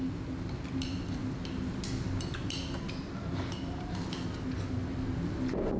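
Sliced beef sizzling on a tabletop grill pan, with a steady low hum under it and a few short clicks of chopsticks and bowls.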